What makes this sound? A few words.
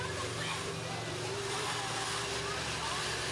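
side-by-side engine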